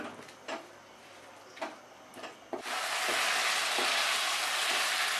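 A spatula stirring and scraping a pan of chopped banana blossom, prawns and potato being sautéed in masala, in a few separate strokes. About two and a half seconds in, a loud, steady sizzle of frying starts suddenly and keeps on.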